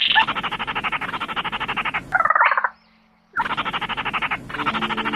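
Played-back calls of gỏ ghẻ and cuốc lùn (small crakes) used as a hunting lure: a series of dry, rattling trills about a second long each, broken by a brief silence about two and a half seconds in. Low steady tones sound beneath the calls from about four and a half seconds in.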